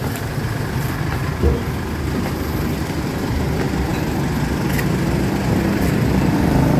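A motor-vehicle engine running with a steady low hum that grows louder toward the end, with a single knock about one and a half seconds in.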